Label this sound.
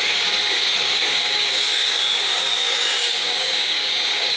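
radial arm saw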